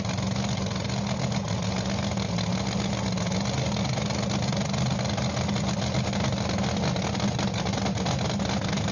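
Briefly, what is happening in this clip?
Supercharged V8 of a front-engine nostalgia drag-racing car, loud and steady at idle just after its fire-up.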